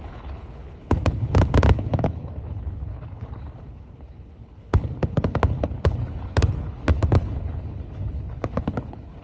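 Aerial fireworks display: a rapid cluster of shell bangs just over half a second in, a lull, then another string of bangs from about halfway through.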